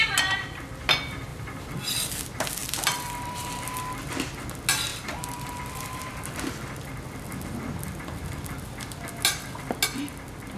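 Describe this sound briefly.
Food sizzling on a flat-top griddle, with scattered clicks and scrapes of a metal spatula against the plate.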